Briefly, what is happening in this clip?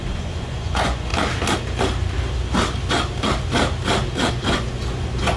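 Coconut half being scraped against the toothed metal blade of a traditional Filipino wooden coconut scraper.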